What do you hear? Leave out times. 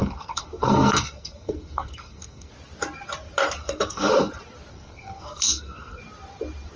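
Handling noise from a speaker cabinet and its loose wiring being worked on: irregular clicks and knocks with stretches of rubbing and scraping.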